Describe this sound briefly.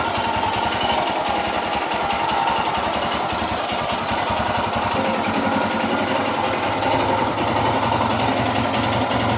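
Royal Enfield Himalayan 411's air-cooled single-cylinder engine idling steadily.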